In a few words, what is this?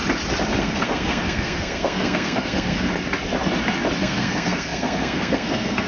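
passenger train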